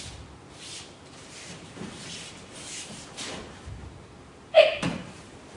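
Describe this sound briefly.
Cotton practice uniforms rustling and bare feet shuffling on tatami mats as an aikido throw and pin are performed.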